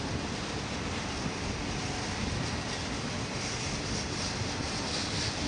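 Double-stack intermodal well cars of a BNSF freight train rolling past at close range: a loud, steady noise of steel wheels on the rails. A brighter high hiss builds about three and a half seconds in.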